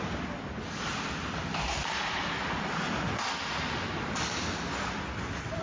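Ice hockey play on a rink: a steady hiss under several sharp clacks of sticks and puck, the loudest about one and a half, three and four seconds in.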